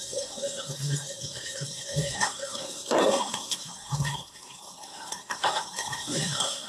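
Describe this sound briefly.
Spring rolls deep-frying in hot oil in a steel kadai: steady sizzling and crackling. A few sharp knocks come as the metal skimmer touches the pan.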